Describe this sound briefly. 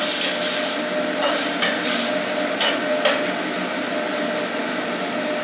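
Sweet-and-sour sauce sizzling in a hot wok while a metal ladle stirs and tosses fried pork pieces, the ladle scraping and knocking against the pan.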